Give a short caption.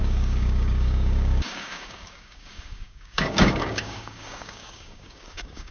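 Homemade 4x4 UTV's engine running steadily.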